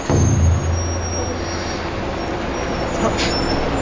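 Green city bus moving slowly past at very close range, its engine running with a steady low drone that starts about a third of a second in.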